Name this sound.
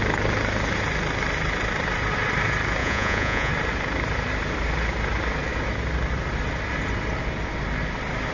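helicopter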